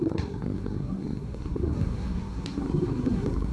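Domestic cat purring steadily.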